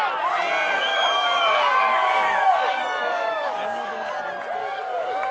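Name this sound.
crowd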